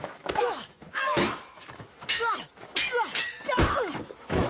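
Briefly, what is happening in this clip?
Steel swords clashing in a fast exchange.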